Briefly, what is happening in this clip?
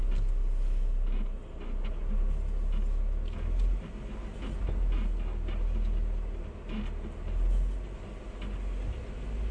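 Jeep Wrangler crawling through mud and puddles on a rutted forest track, heard from inside the cabin: a low engine and drivetrain rumble that rises and falls, with scattered knocks and rattles as it bumps through the ruts.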